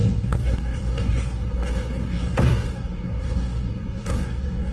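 The echo of a pickup's tailgate slamming shut dies away, followed about two and a half seconds in by a single sharp knock, over faint handling noise.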